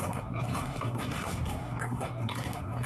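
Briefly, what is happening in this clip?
Chewing and crunching of crispy fried fast food, with scattered bites and crunches, a few louder than the rest, over a steady low hum.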